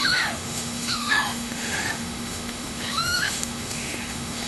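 A very young, hand-reared, bottle-fed kitten mewing three times: thin, high cries that rise and fall in pitch.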